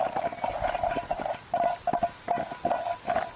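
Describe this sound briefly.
Salt being dispensed onto oiled leeks.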